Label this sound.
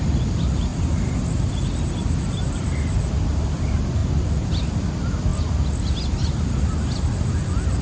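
insects and birds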